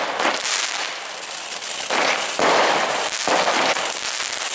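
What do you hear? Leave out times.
Broekhoff Color Crackling ground fountain burning.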